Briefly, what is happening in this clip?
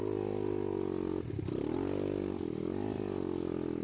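Trail motorcycle engine revving up and falling back again and again as it is ridden off-road.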